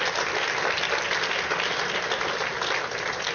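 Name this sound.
applause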